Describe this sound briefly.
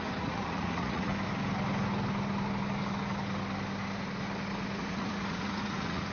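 Scania coach diesel engine idling steadily with a high whine.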